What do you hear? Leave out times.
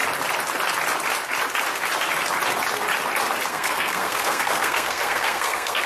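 Audience applauding: a long, steady round of clapping from many hands.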